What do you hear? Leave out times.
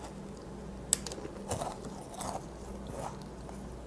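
Close-miked macarons being bitten and chewed: the crisp shells crunch and crackle in many short sharp clicks, with soft chewing in between and a steady low hum underneath.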